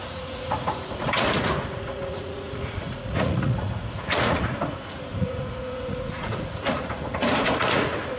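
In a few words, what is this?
excavator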